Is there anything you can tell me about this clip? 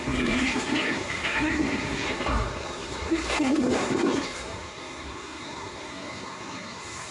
Sound effects > Objects / House appliances
WATRPlmb-Samsung Galaxy Smartphone, CU Toilet Flush, Air Tank Fill 02 Nicholas Judy TDC
A toilet flushing.
air-tank, fill, flush, Phone-recording, toilet